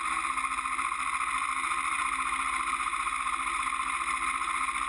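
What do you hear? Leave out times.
Honda TRX400EX quad being ridden, heard from a camera mounted on its front suspension.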